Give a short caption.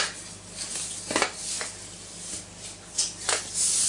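Nylon knee-high stocking rustling and rubbing as it is stretched over a wooden rolling pin by hand, with a few light knocks scattered through.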